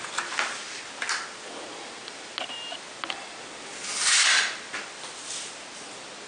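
Light clicks and crinkles of a thin clear plastic sweets tray being handled and set down, with a brief high squeak near the middle and a louder short rustle about four seconds in.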